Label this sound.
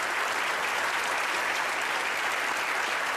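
applause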